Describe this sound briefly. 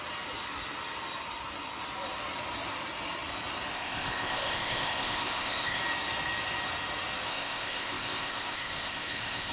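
Homemade band sawmill's blade running through a teak log: a steady mechanical whine with the hiss of the cut.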